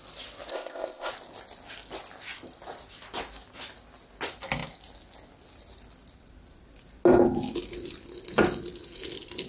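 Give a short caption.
Plastic spatula scraping and tapping against a frying pan as wet seafood in tomato sauce is spooned into a cast-iron pot of rice, with soft wet sliding and several knocks.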